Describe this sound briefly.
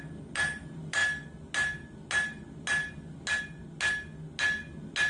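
Hand hammer forging red-hot coil-spring steel on an anvil into a knife blade.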